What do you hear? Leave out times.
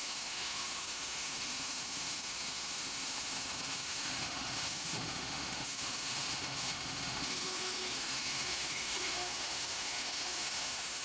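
Homemade bandsaw mill ripping a teak plank lengthwise: the blade cutting steadily through the wood over the hum of the mill's drive.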